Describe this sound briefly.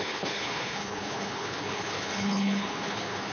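Woodworking machinery running steadily.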